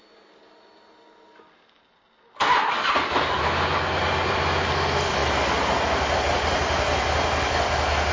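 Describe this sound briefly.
2006 Harley-Davidson Ultra Classic's Twin Cam 88 V-twin engine, fitted with an aftermarket exhaust: a few faint clicks.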